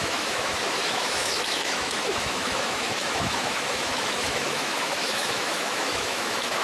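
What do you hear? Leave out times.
Small forest stream running over rocks: a steady rush of water.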